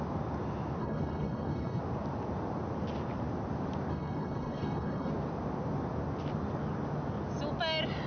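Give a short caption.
Steady low rumble of distant city traffic.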